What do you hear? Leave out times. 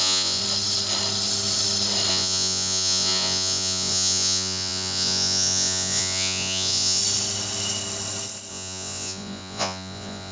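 Steel knife blade being ground on the slowly turning wet stone of a Tormek T7 sharpener: a high scraping hiss in two long passes.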